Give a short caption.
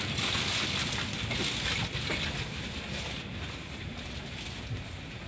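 Automatic car wash running over a car.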